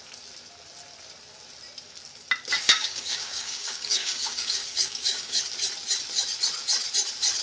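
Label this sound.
frying egg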